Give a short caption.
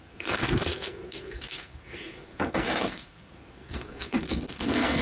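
Plastic bags around graded comic slabs crinkling and rustling against cardboard packing as the slabs are handled in a shipping box. The crinkling comes in a few short bouts.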